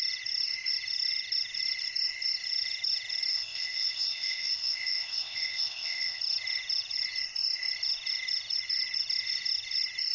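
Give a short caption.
A chorus of night insects, several chirping and trilling at once at different pitches.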